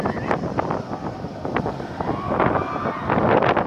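A steel roller coaster train running along its track, with wind buffeting the microphone and faint background voices.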